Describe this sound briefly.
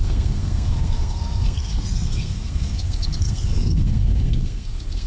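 Wind buffeting the microphone with an uneven low rumble. Over it, birds sing high chirps and fast trills.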